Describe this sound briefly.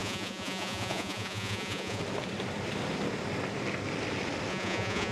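Fendt Ideal 7T combine harvesting corn through a 12-row chopping corn head. A steady, loud engine drone sits under a dense rattle and hiss of stalks being cut, chopped and thrown out as residue.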